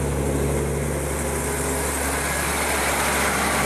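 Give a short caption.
KiHa 40 diesel railcar's engine idling.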